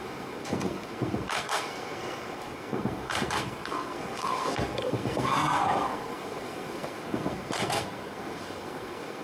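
Camera shutter clicks, several scattered quick double clicks of a single-lens reflex camera, over a quiet background, with a soft breathy rush about halfway through.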